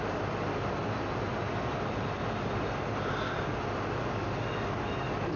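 Steady, even background noise of an indoor room, a hiss with a low hum, with no ball strikes or other sudden sounds.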